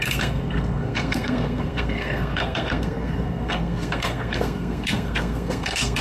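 Steel combination wrench clicking and clinking against a brake-line banjo bolt as it is turned and repositioned in short strokes: a string of sharp, irregular metal clicks, a few a second.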